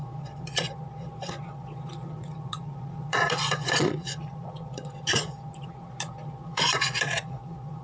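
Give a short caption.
Metal fork and spoon scraping and clinking against a plate in irregular clusters of short strokes, gathering up the last leftover noodles. A steady low hum runs underneath.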